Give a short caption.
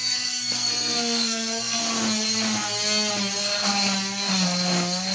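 Oscillating cast saw cutting through a plaster cast.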